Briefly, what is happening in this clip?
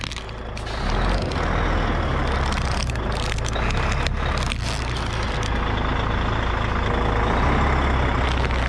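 Car engine running as a tyre rolls onto plastic toys.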